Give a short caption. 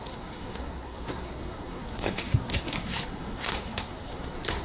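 Metal kitchen utensils clicking and clacking while beef is handled.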